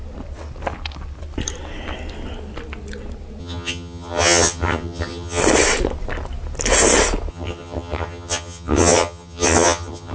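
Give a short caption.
A person slurping and chewing spicy instant fire noodles.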